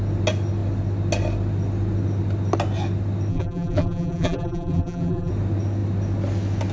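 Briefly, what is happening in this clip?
Kitchen clatter.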